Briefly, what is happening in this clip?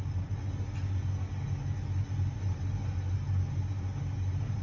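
Hotpoint 9327 vented tumble dryer running on low heat: a steady, even motor-and-drum rumble with a low hum. Faint light ticks come through now and then.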